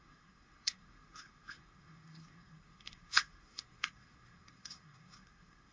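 A scattering of light clicks and taps from handling 3D-printed plastic parts, a drive shaft with universal joints and the differential housing, with the sharpest click about three and a half seconds in.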